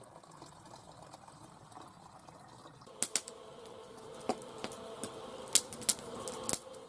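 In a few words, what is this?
water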